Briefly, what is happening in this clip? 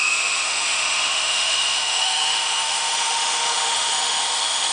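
Electric Align T-Rex 550 RC helicopter, fitted with a 600 boom, spooling up on its pad.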